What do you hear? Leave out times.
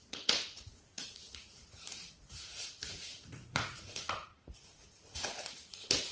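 A puppy chewing and gnawing on a foam sponge: irregular crackling, scraping crunches.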